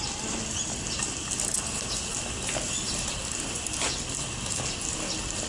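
Steady high-pitched outdoor hiss with a few short, sharp chirps scattered through it.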